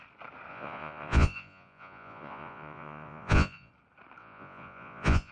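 Saiga-12 semi-automatic 12-gauge shotgun firing rifled slugs: three shots about two seconds apart. The shots are answered by a clang from the steel plate targets as they are hit.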